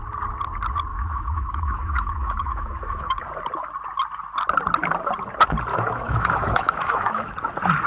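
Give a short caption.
Muffled underwater sound of water churning and bubbling around a submerged person, over a low rumble and with scattered small clicks.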